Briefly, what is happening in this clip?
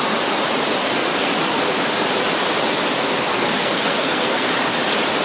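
Steady outdoor nature ambience: an even rushing hiss, with a few faint, short high chirps and ticks scattered through it.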